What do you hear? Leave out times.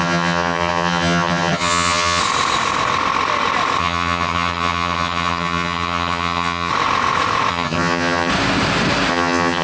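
An engine running steadily at a fire scene, a continuous mechanical drone whose character changes abruptly at several edit cuts.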